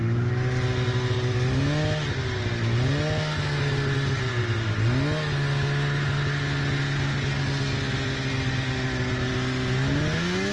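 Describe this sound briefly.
Polaris RMK 800 snowmobile's two-stroke twin engine running under throttle, its revs rising and falling over and over as the sled is ridden through snow.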